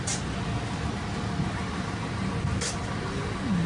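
Steady low drone of machinery at a parked airliner's boarding door, with two short sharp clicks, one about a third of a second in and one near three seconds in.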